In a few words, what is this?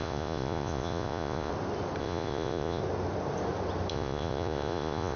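ambient noise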